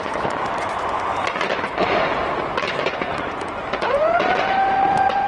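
Fireworks going off in quick volleys: a dense string of bangs and crackles over a continuous wash of noise. About two-thirds of the way through, a long high tone rises and then holds steady.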